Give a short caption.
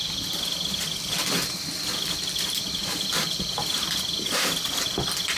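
Insects chirping in a steady high trill.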